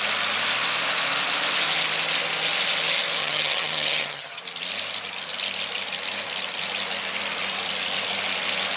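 Modified two-wheel-drive pulling truck's engine idling steadily at the starting line before its pull, under an even hiss.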